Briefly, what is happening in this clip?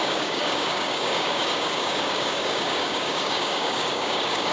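International 990 haybine mowing hay behind a John Deere 70 two-cylinder tractor: a steady, noisy mechanical clatter of the sickle bar, reel and conditioning rolls over the tractor's engine working under load, heard from the operator's seat.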